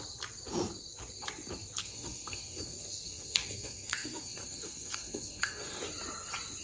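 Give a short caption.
Close-up eating sounds of pork ear and rice eaten by hand: irregular wet chewing and lip-smacking clicks.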